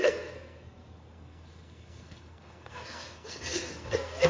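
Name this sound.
woman's voice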